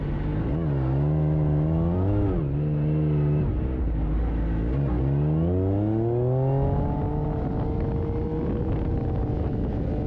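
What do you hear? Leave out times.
Side-by-side UTV engine heard from the cockpit while driving over sand dunes, the revs rising and falling with the throttle.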